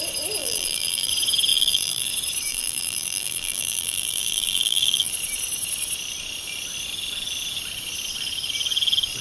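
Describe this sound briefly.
Night insect chorus of crickets.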